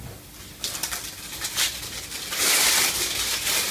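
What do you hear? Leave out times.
Irregular rustling and crinkling of foam and foil sound-deadening sheets as they are handled, with scattered small knocks.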